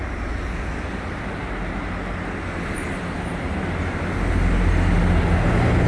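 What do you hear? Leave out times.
Street traffic.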